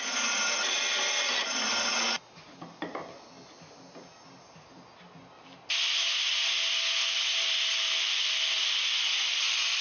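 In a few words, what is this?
angle grinder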